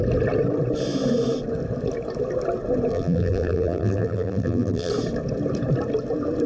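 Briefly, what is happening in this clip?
Scuba diver's regulator breathing underwater.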